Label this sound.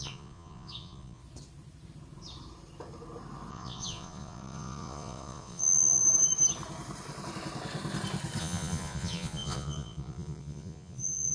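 motorcycle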